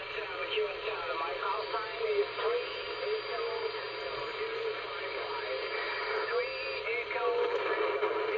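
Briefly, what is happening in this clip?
Shortwave transceiver's speaker on the 11-metre band (27.560 MHz) playing a distant station's voice buried in heavy static and hiss, the speech too weak to make out.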